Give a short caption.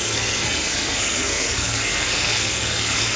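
Steady hiss and low hum of forging-shop machinery running.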